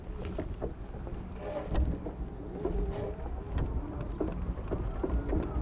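Low rumble of wind and movement on a body-worn camera's microphone, with scattered faint knocks, the strongest about two seconds in.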